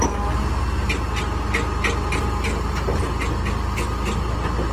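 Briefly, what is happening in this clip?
Caterpillar D8R bulldozer's diesel engine running under load while it crawls onto a lowboy trailer, with repeated clanks from its steel tracks.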